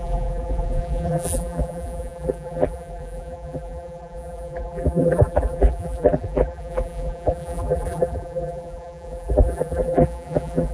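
Low rumble of a car driving, with a scatter of sharp taps and knocks over the second half.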